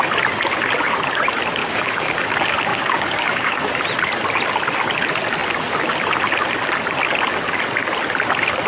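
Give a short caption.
Mountain stream flowing steadily.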